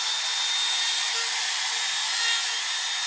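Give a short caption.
Makita M3700 palm trimmer router running at full speed and cutting into wood.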